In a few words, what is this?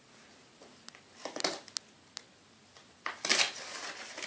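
dog chewing cardboard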